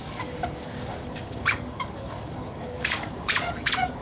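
Dogs at play: short, sharp, high-pitched yips and squeaks, one a little under two seconds in and then several in quick succession near the end.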